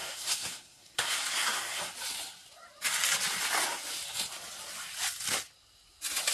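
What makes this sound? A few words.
scraping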